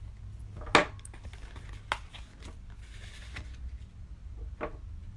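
Scissors snipping through a strip of vinyl, one sharp snip about a second in, then a few light clicks and rustles as the small vinyl strip is handled and pressed down onto card.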